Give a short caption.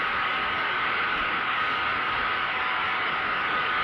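Model flying wing's motor and propeller running steadily in flight, heard close up from the onboard camera as a steady whine over loud rushing airflow.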